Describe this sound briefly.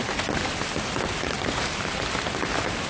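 Heavy rain falling on forest leaves, a steady hiss dense with the sharp strikes of individual close drops.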